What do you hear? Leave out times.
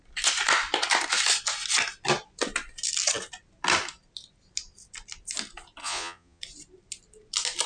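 Hand-work noise: scattered small clicks and taps.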